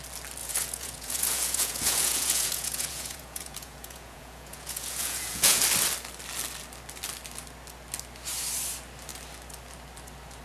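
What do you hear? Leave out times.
Vinyl cat play tunnel crinkling and rustling in irregular bursts as a cat plays in and against it.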